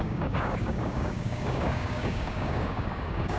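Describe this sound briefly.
Steady riding noise on a Razor MX500 electric dirt bike: wind rushing over the microphone together with road and traffic noise. Faint whines glide up and down in pitch now and then.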